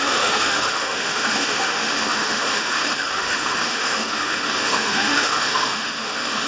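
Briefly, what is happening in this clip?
Showerhead spraying water in a steady stream, running at full flow with its flow restrictor removed to raise the pressure.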